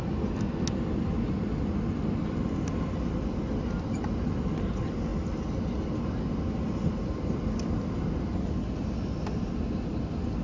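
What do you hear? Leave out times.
Cabin noise of a Boeing 737-800 taxiing: a steady low rumble of its CFM56 engines at taxi power.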